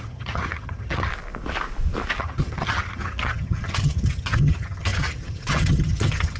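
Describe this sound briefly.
Footsteps of people walking at a steady pace over packed snow and ice on a footbridge, with a few louder low thumps scattered through.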